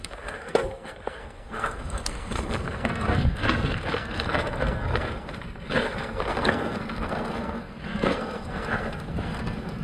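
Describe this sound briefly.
Specialized Rockhopper mountain bike ridden along a dirt trail: continuous rough tyre-and-rattle noise with a low rumble, broken by frequent sharp knocks and clatters as the bike goes over bumps.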